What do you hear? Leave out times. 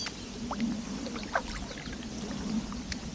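Kayak paddle strokes.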